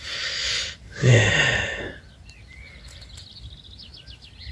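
A man's short breathy vocal sound, like a sigh, about a second in. Then faint small-bird chirps and a quick trill of repeated notes over near silence.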